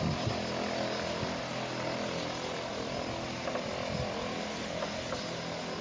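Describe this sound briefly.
Turboprop floatplane's engine and propeller at takeoff power on its takeoff run, a steady turbine whine over propeller noise that slowly fades as the plane pulls away.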